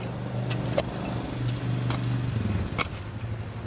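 A pickaxe chopping into a gravel surface: about five sharp strikes, irregularly spaced, over the steady low hum of an engine running.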